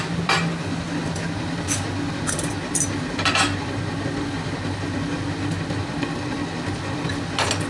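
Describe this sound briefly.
Steady hum of a metal-forming press's machinery, with a few sharp metallic clinks as formed metal spoon bowls are handled at the die.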